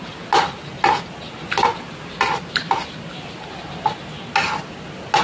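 Metal spoon and fork clinking and scraping against a plate of fried noodles as the food is gathered up, about nine sharp clinks at uneven intervals, each with a brief ring.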